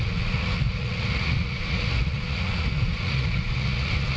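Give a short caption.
Racing powerboat running at speed: a steady, deep engine and hull sound with wind buffeting the onboard microphone.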